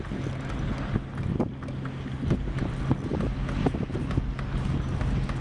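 Wind buffeting the microphone, with a steady low hum underneath and scattered light clicks.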